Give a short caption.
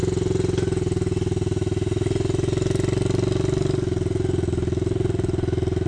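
Yamaha TTR-90 dirt bike's small four-stroke single-cylinder engine running as the bike is ridden. After a few knocks.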